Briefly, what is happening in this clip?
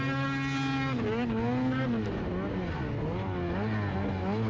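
Ski-Doo Summit's two-stroke E-TEC engine breathing through a loud GGB aftermarket exhaust, revving up and dropping back over and over as the throttle is worked through deep powder.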